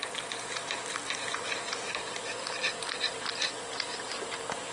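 A cat licking the edge of a George Foreman grill: its tongue makes a quick, uneven run of small clicking laps, a few a second, that die out near the end.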